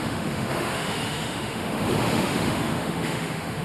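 Indoor ice-rink ambience during a hockey game: a steady, echoing wash of skates on ice and distant play, swelling briefly about halfway through.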